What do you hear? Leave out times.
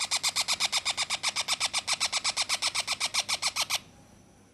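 Parrot chick's begging call.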